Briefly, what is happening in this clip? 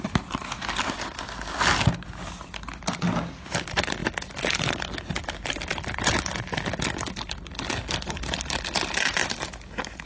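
Unboxing noise from a cardboard box and a clear plastic bag. There are sparse taps and clicks as the box is handled and its flap is opened.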